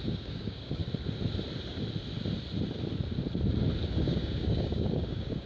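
Wind buffeting the microphone over the rush and hiss of water and spray from a Cirrus F18 racing catamaran's hull cutting through choppy water at speed.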